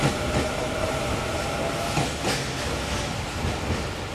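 Electric commuter train of the Tobu Skytree Line moving through the station, with a steady rumble and its wheels clacking over rail joints.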